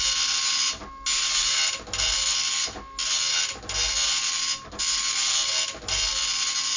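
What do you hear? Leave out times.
Original Apple ImageWriter 9-pin dot matrix printer printing line by line.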